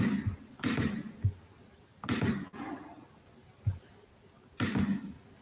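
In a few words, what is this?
computer clicks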